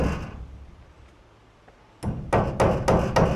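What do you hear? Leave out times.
Knocks on wood.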